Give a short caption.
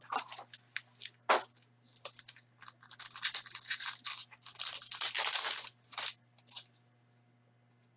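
Foil trading-card pack wrapper torn open and crinkled by hand, in a run of short rustling tears.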